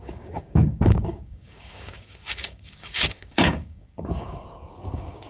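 Handling noise from a phone being set down and propped up: a loud thump, then several knocks and a few sharp clicks, and a brief rustle near the end.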